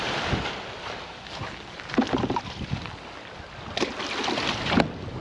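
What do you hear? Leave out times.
Wind buffeting the microphone over open water.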